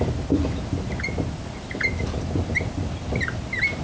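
Dry-erase marker squeaking against a whiteboard while writing: about ten short, faint squeaks at an uneven pace, with light taps of the marker tip.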